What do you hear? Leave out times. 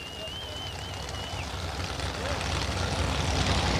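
Drag-racing doorslammer car engines at full throttle.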